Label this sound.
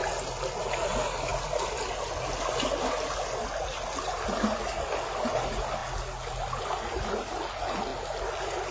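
stream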